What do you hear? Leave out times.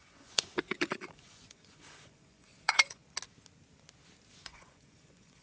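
Sharp clicks and scrapes of a metal utensil against camp cookware, in a few quick clusters as food is stirred and served.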